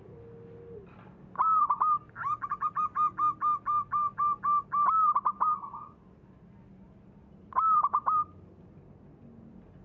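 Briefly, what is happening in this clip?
Zebra dove (perkutut) cooing.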